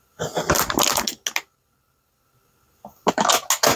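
Clicks and light knocks from the ACMER P2 laser module being handled and turned over in the hands. They come in two short clusters, one from about half a second to one and a half seconds in, the other near the end.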